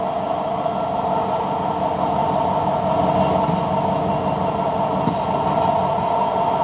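Sound-equipped HO-scale model of a GE diesel locomotive running along the track, its onboard sound decoder playing a steady diesel engine sound through a small speaker.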